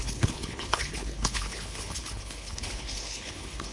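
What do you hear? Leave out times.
Hooves of horses walking on a dirt and mud trail.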